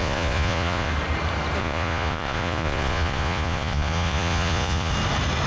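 Steady low rumble under an even outdoor background noise, with no single event standing out.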